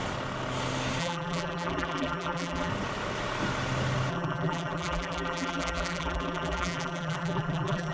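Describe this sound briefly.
Loaded freight cars of a wood-chip train rolling steadily past a grade crossing. After a break, a diesel locomotive's chime horn sounds three short blasts.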